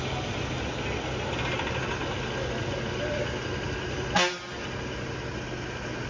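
Bus diesel engine idling steadily under bus-stand background chatter, with a brief sharp sound about four seconds in, after which it is a little quieter.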